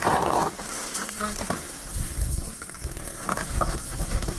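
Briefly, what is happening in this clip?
Diamondback Mason Pro hardtail mountain bike rolling over a rough dirt trail: tyres crunching on dirt and rocks, with irregular clicks and clatter from the chain and frame, and wind gusting on the helmet camera's microphone.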